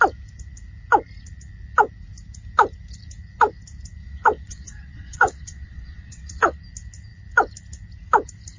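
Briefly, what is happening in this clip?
Watercock calling.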